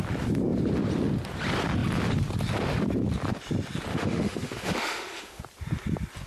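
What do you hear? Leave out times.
Footsteps on a packed-snow road.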